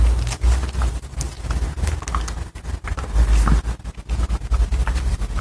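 Welsh terrier puppies shuffling and scratching on the cardboard floor of a box: irregular light taps and rustles over a low rumble.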